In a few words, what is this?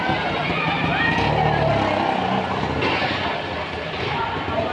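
street traffic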